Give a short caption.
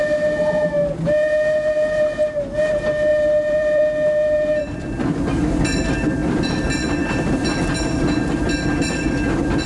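Steam locomotive C.K. Holliday, a 4-4-0, running, heard from inside its cab, with steady clatter and steam hiss throughout.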